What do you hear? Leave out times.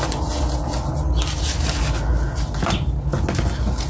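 Desk handling sounds.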